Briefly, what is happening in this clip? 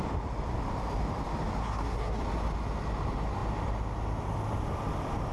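Wind buffeting a camera mounted on the hood of a moving car, over a steady low noise of the car driving along the road.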